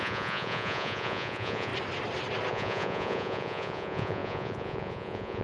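Red Arrows BAE Hawk jets flying a display overhead: loud, steady jet-engine noise.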